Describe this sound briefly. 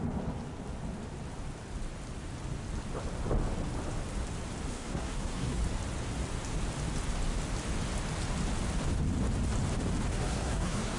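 Heavy rain pouring steadily, with thunder rumbling over it.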